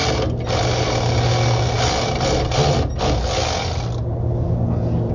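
Milwaukee cordless electric ratchet running in three short runs with brief pauses, backing out a torque converter bolt, and stopping about three and a half seconds in.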